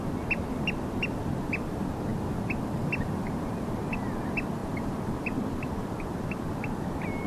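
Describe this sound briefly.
Eurasian oystercatchers calling.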